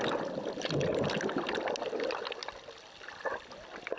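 Seawater rushing and splashing close by, loud for about the first two seconds, then dying away to small splashes and drips.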